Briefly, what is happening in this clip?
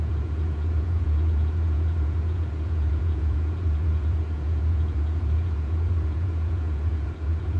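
Steady low mechanical hum with a faint higher whine, unchanging throughout.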